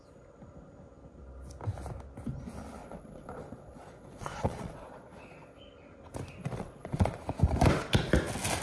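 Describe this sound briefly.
Irregular rustling and crinkling of something being handled.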